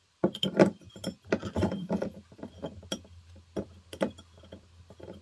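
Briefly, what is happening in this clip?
Foil capsule crinkling and tearing off a bottle of Osborne port, with the stopper cork worked out.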